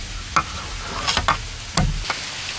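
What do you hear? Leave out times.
A large mass of dough being kneaded and handled on a table: soft pressing and rubbing, with about seven sharp taps and knocks against the tabletop at irregular intervals.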